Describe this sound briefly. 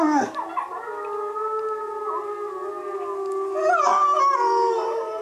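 Long, overlapping howls: wolf howls playing from a laptop's speakers, with a bullmastiff howling along with them.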